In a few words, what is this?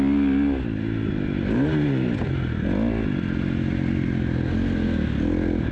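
dirt bike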